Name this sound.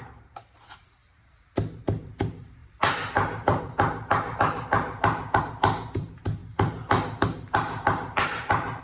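knife chopping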